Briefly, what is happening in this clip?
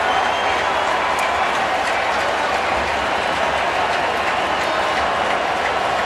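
Baseball stadium crowd.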